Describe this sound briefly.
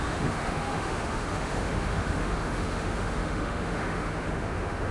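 Road noise inside a moving car's cabin.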